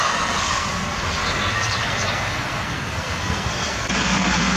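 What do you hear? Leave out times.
Road traffic: cars and buses passing on a multi-lane road, a steady rumble of engines and tyres.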